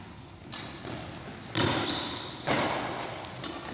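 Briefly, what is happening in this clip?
Badminton rally.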